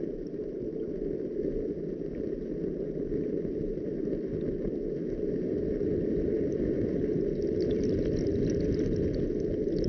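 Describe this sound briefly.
Muffled rushing, gurgling water ambience, low and dull as heard underwater.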